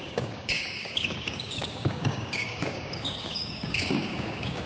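Handball practice on an indoor court: the ball bouncing and slapping into hands, with repeated short squeaks of sneakers on the floor.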